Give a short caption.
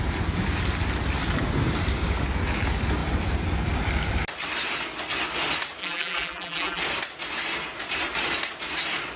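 A sheet of water pouring and splashing down with a loud, steady rush.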